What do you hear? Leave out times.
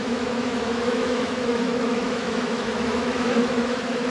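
Steady hum of many honey bees in flight around an opened hive.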